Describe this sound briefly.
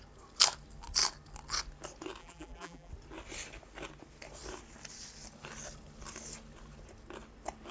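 Close-up chewing and crunching of raw leafy vegetables and shrimp salad, with many small sharp mouth clicks.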